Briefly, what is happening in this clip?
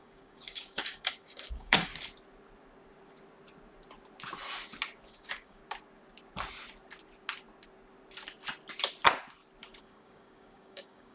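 Trading cards and clear plastic sleeves or holders being handled: short spells of crinkling, scraping and tapping with quiet gaps between them.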